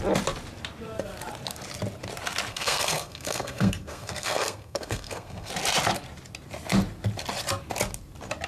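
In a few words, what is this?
card pack wrapper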